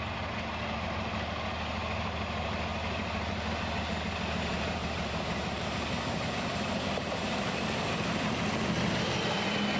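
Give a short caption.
A BR Sulzer Type 4 'Peak' diesel locomotive approaches under power.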